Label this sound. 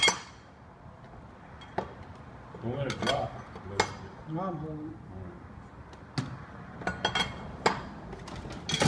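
hand tools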